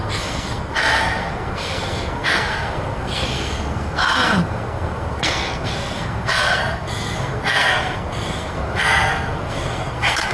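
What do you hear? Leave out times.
A woman running on a pavement, her footsteps getting louder as she comes closer.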